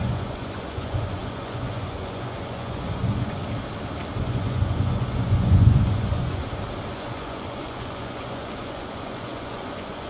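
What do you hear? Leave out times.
Steady rain hissing down, with low rolls of thunder in the background: a few swells.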